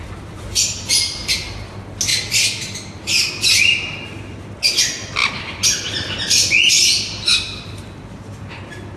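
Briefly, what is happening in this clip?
A pair of sun conures calling with short, high-pitched squawks and chirps, one after another in quick runs.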